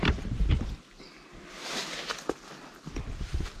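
Footsteps and rustling vegetation as someone moves through garden plants: irregular soft thumps and clicks, busiest in the first second and again near the end, with a brief rustle about two seconds in.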